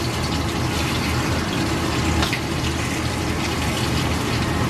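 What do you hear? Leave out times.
Water boiling in a stainless steel steamer pot on the stove, a steady bubbling hiss with a few small pops.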